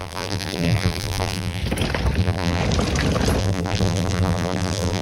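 Steady crunching of gravel under footsteps, with a loaded cooler being pulled along a gravel road.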